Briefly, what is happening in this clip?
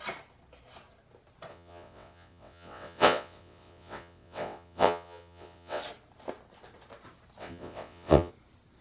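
A small cardboard box being handled and opened by hand: scattered light rustles, scrapes and taps.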